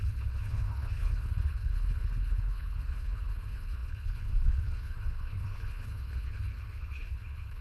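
Hot-air rework station blowing steadily: a rushing hiss over a low rumble, as it heats a voltage regulator chip on a TV mainboard to change it.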